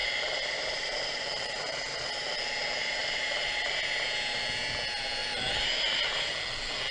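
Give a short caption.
Variable-speed rotary buffer running with its button locked on, its pad polishing an aluminum pontoon tube.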